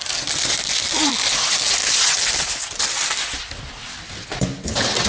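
Packaging being handled out of a cardboard box, rustling and crinkling, then quieter with a couple of sharp knocks near the end.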